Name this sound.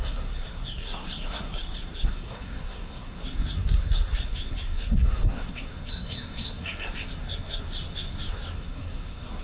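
bird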